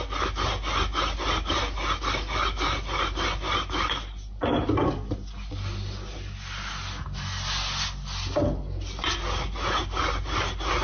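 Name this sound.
rolling pin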